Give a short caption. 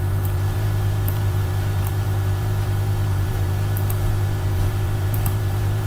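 Steady low hum with faint, scattered clicks.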